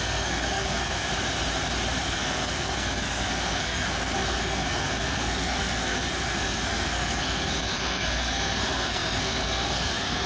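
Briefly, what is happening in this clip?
Rolls-Royce Trent 772B-60 turbofans of an Airbus A330-243 running at taxi idle close by: a steady jet whine over a rushing hiss.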